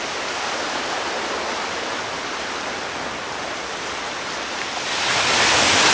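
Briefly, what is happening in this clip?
Ocean surf breaking and washing on a beach: a steady rush of water that swells and fades as each wave comes in.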